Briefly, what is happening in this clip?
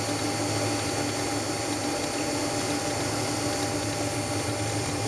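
Steady cabin drone inside a Boeing 767-300 with its jet engines at low power: an even rush of noise under a constant low hum and a few steady whining tones, with no rise in thrust.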